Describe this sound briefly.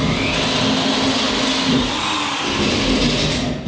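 Electric drill driving a long drill bit through wooden ceiling blocking. The motor's pitch rises and falls under load.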